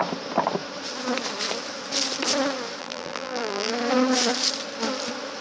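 Honeybees buzzing around an open hive, single bees passing close to the microphone so the hum wavers up and down in pitch. A few sharp knocks of wooden hive parts sound near the start and once more in the middle as the honey super is lifted off.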